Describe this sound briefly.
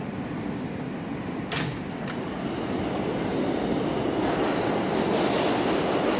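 New York City Subway M train running through a tunnel and into a station: a steady rumble of wheels on rails.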